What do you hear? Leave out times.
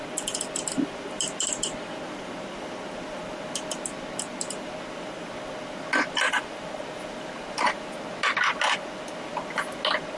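Irregular sharp clicks and small metallic knocks from the resin printer's build platform and its fittings as the platform is held down on the levelling paper and its screws are tightened.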